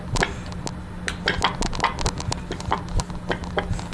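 Irregular light clicks and taps of hands pressing and stretching a thin disc of rolled dough on a rolling board, thinning out near the end, over a faint steady hum.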